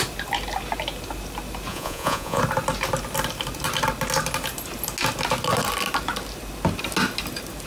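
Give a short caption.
Juice poured from a centrifugal juicer's plastic jug into a glass, with light clicks and knocks of the plastic parts being handled. Later a cluster of sharper plastic clicks and knocks comes as the juicer is taken apart.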